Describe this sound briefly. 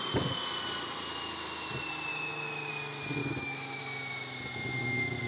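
Nissan GT-R's twin-turbo 3.8-litre V6 making a full-throttle dyno pull.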